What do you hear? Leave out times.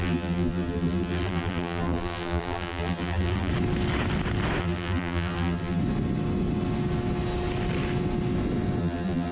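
A sport motorcycle's engine drones at a steady, held pitch while cruising, with wind rushing past the microphone.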